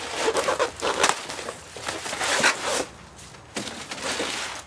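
A cardboard box sliding out of a cardboard shipping carton, with cardboard scraping and rustling in several irregular bursts that are loudest in the first few seconds.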